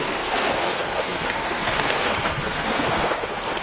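Shallow sea water washing over a rocky limestone shoreline, a steady hiss without a break.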